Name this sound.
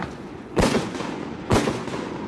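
firework cake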